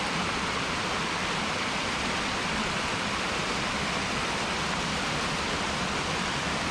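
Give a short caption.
Mountain stream water rushing over a rock shelf and weir: a steady, loud rush of flowing water.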